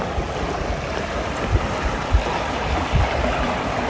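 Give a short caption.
Water flowing steadily along a stone aqueduct channel, an even rushing, with scattered low thumps.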